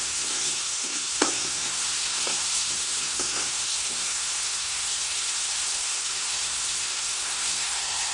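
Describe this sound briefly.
Chopped onions, green chillies and dried prawns sizzling in oil in a kadai, stirred with a spatula that scrapes through the mix and gives a few sharp taps on the pan.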